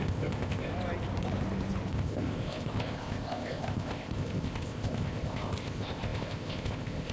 basketball crowd
busy basketball court